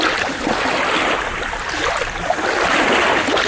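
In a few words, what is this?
sea waves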